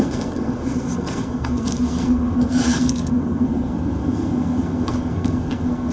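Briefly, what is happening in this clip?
A cat pawing at a cardboard puzzle box.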